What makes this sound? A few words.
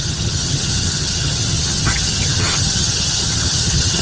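background noise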